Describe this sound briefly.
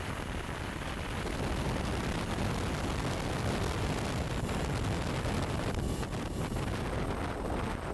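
Electric RC truck at speed, heard from a camera riding on it: a steady, loud rush of tyre and drivetrain noise with wind on the microphone.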